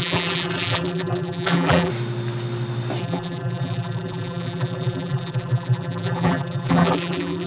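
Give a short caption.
Steady low electrical machine hum in a rice-cake kitchen.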